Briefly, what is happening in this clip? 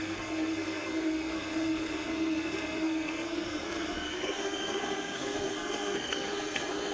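Electric stand mixer motor running while it mixes pancake batter. Its whine steps up in pitch a few times as the speed is raised.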